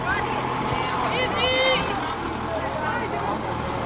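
Shouted calls across a football pitch: scattered short voices and one high, drawn-out call about one and a half seconds in, over a steady low hum.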